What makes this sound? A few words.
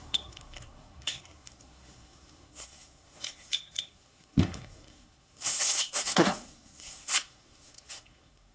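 tyre air leak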